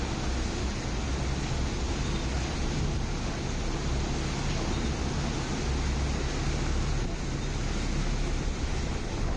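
Steady rush of wind and storm over open floodwater, with wind buffeting the microphone as a low rumble.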